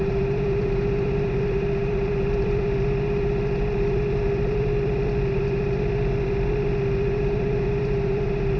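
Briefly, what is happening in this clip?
New Holland farm tractor's diesel engine running at a steady, even speed while tilling a field, a constant engine hum with no change in pitch.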